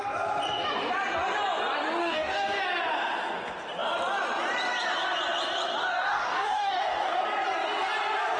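A group of young people shouting, calling and laughing over one another, echoing in a large sports hall, with a few thuds of feet on the hard floor.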